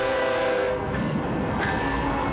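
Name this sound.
train horn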